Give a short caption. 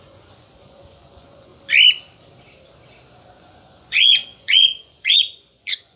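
Lutino cockatiel singing.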